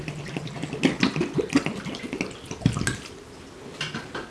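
Water poured from a bottle into a saucepan of chopped fruit and sugar: faint, busy splashing that dies away about three seconds in.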